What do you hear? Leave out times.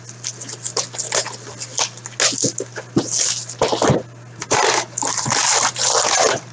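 Plastic shrink wrap and foil trading-card packs from a Fleer Showcase hockey box crinkling and rustling in irregular bursts as they are handled.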